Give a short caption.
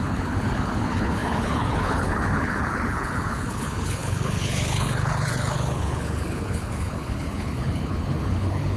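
Road traffic on a city street: steady tyre and engine noise.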